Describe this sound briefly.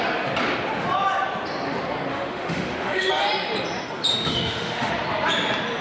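Gym basketball game: the ball bouncing on the hardwood and voices echoing through the hall.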